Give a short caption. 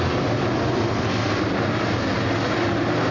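A field of street stock race cars running together around a dirt oval. Many engines overlap in a loud, steady drone, their notes wavering up and down as the cars go around.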